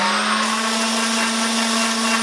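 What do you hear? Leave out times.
Ozito random orbital sander switched on with a click.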